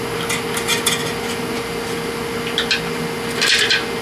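Light metallic clinks and scrapes of a bolt on a wire leader knocking against the inside of a steel truck frame as the wire is pulled toward the hole: a few scattered taps, with the loudest cluster near the end. A faint steady hum runs underneath.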